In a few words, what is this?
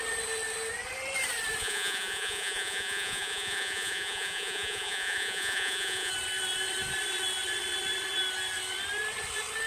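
angle grinder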